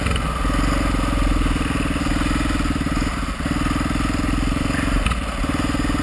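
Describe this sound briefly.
Honda XR650R's single-cylinder four-stroke engine running under way.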